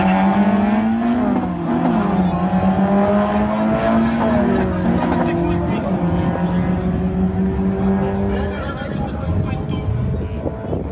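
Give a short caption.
Hatchback doing a burnout in the water box.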